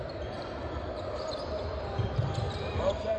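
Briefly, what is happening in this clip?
Basketball game sounds in a gymnasium: a ball bouncing on the hardwood court, sneakers squeaking in short chirps, and voices from players and spectators, all echoing in the large hall.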